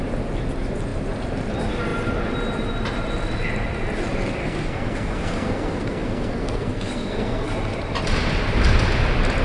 Brussels, Palais de Justice / Courthouse.